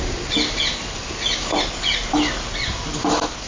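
Wooden spatula stirring and folding cooked rice in a nonstick pan, with a few soft knocks against the pan. Faint short bird chirps repeat in the background.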